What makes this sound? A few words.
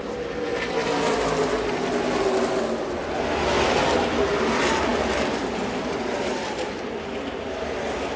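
race car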